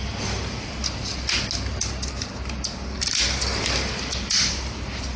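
Sharp plastic clicks and snaps from a Loreda trail camera's housing as it is handled and its case is shut, a cluster of them in the middle with the loudest about three and four seconds in. A steady low hum runs underneath.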